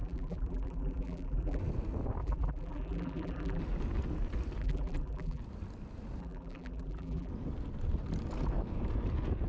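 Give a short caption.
Wind rushing over an action camera's microphone during a downhill mountain-bike ride, mixed with tyre noise on the dirt trail and the bike's rattle over bumps.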